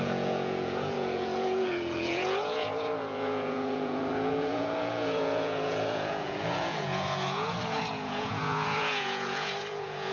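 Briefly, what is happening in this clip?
V8 jet sprint boat engine running at high revs through a twisting course, its pitch dipping sharply several times as it eases off for the turns and climbing again.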